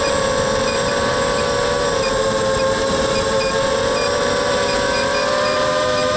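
ZMR quadcopter's brushless motors and propellers whining steadily, heard close through the onboard camera. The pitch drifts and shifts with throttle changes near the end.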